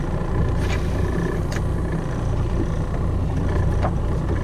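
Small fishing boat's engine running at idle, a steady low rumble, with a few faint clicks over it.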